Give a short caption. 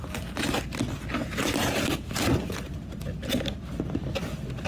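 A cardboard Priority Mail box being torn open by hand.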